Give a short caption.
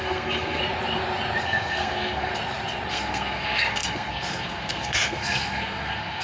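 A man doing six-pump burpees on a concrete patio: irregular short sharp sounds of hands and shoes on the concrete and hard breaths over a steady background hum.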